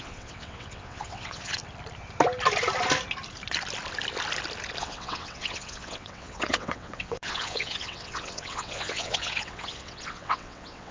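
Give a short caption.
Water poured from a bowl over a pile of frogs on a rock, splashing and trickling off in a string of separate pours as the frogs are rinsed and rubbed by hand.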